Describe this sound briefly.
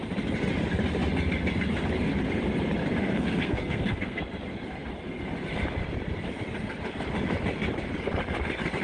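Freight train wagons rolling past at speed: a continuous heavy rumble of steel wheels on the rails, with repeated clicks and knocks as the wheels cross rail joints.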